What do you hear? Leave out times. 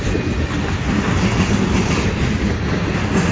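Loaded trash train's container cars rolling past on the near track.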